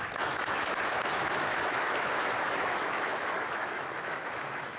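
Audience applauding, starting all at once and dying down near the end.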